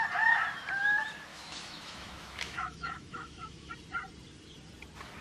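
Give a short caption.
Animal calls.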